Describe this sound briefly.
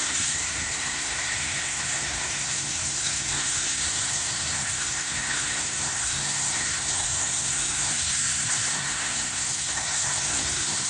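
CNC plasma torch cutting 4 mm Corten steel plate: a steady, even hiss of the arc and its gas jet.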